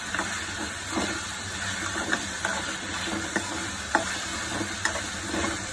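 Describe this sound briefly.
Chopped onions and ginger-garlic paste sizzling in an aluminium kadai as they are sautéed, stirred with a metal ladle that scrapes and clicks against the pan.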